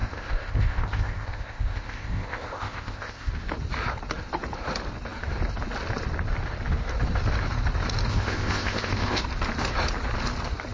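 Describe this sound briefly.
Mountain bike riding over a rough dirt-and-rock trail, with wind buffeting the camera's microphone as a steady low rumble. Many short knocks and rattles from the tyres and bike come over the rough ground.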